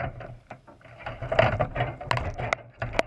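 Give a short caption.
Box-style crab trap being shaken and jerked underwater by a sea lion tugging at the salmon-head bait: a busy, muffled clatter of knocks, rattles and scrapes from the trap's frame and bait lines, heard through a waterproof camera housing. It pauses briefly a few times.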